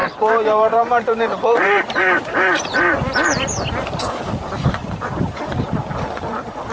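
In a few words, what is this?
speech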